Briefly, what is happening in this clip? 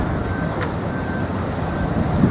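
Wind buffeting the microphone in gusts over the steady wash of the sea.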